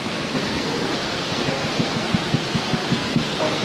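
Steady hiss of a hall's sound system with faint, indistinct speech and a run of soft low taps. An audience member's microphone is not carrying their voice.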